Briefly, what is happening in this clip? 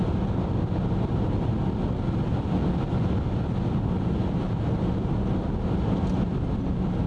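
Steady low rumble of a moving car heard from inside the cabin: tyre and engine noise on the road.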